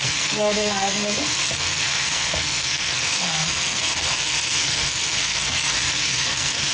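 Green vegetable stems stir-frying in hot oil in a nonstick wok: a steady sizzle, with a spatula stirring and tossing them around the pan.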